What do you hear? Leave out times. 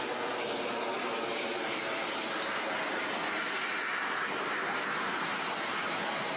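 A MiG-29's twin Klimov RD-33 turbofans in flight: loud, continuous jet noise with a slowly sweeping, phasing tone.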